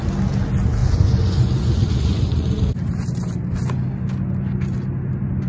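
Steady low rumble of wind buffeting the microphone in an open field, changing abruptly about three seconds in, with a few faint taps after that.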